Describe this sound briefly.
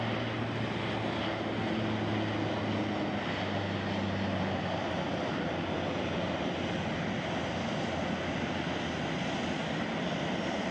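Twin PW150A turboprop engines and six-blade propellers of a Bombardier Dash 8 Q400 during its takeoff run and lift-off.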